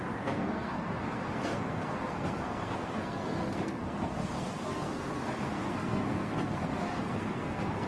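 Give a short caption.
Cement tank wagons of a freight train rolling steadily past, the wheels giving scattered sharp clicks over the rails.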